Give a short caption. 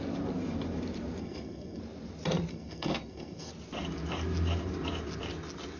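Small handling sounds on a workbench: a ring spanner clicks and knocks against a brass fitting on a cast-iron stove.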